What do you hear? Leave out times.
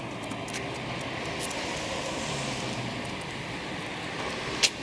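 Street traffic.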